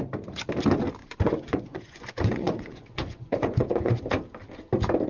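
A freshly caught fish thrashing and flopping in the boat, a rapid irregular run of loud knocks and slaps against the hull and gear.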